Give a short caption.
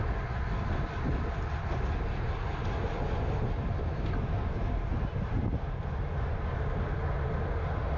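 Wind rushing over the microphone of a racing bicycle's camera at race speed, a steady heavy rumble, with a steady whir from the moving bike over it.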